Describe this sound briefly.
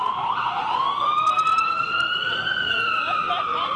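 Emergency vehicle siren in a slow wail, its pitch rising and falling several times over a haze of city street noise.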